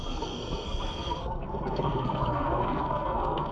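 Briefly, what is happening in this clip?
Scuba diver breathing through a regulator underwater.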